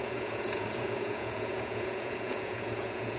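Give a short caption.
Steady mechanical hum of a room appliance, with a few faint clicks and squishes of chewing and picking at fried bird meat with the fingers.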